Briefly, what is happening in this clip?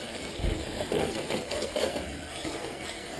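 Several radio-controlled off-road cars racing on a clay track: a continuous run of small motors and tyres, broken by scattered sharp knocks as cars land from jumps and hit bumps.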